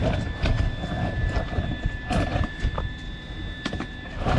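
Irregular knocks and clatter over a low rumble, with a faint steady high-pitched whine underneath.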